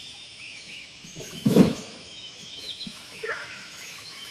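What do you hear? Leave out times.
Green bamboo poles sliding down a bare dirt slope and knocking as they land.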